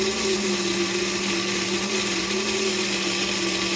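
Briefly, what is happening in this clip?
Small personal blender grinding a marinade of fresh herbs, shallots, garlic and wine: a few clicks as the jar is seated on the base.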